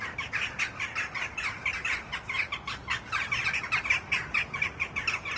Jackdaws na CVUT
When leaving the building of the Technical University, Dejvice, one evening, we heard this group of Jackdaws squabbling in the trees.
10 December